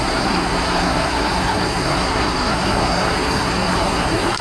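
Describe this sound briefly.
Intercity coach's diesel engine pulling away and driving toward the listener.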